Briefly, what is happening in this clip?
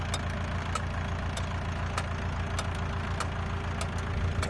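Tractor engine running steadily while pulling a two-row vegetable transplanter.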